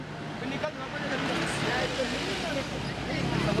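Road traffic noise from a vehicle passing on the road, swelling through the middle, with people's voices talking over it.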